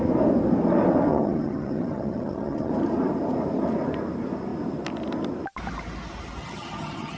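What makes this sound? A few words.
jet engine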